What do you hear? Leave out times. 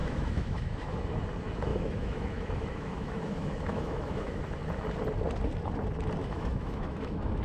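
Mountain bike rolling fast along a dirt singletrack: a steady noise of knobby tyres on dirt and the bike's rattle over the ground.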